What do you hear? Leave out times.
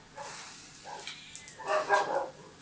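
A dog whining in several short, high-pitched cries.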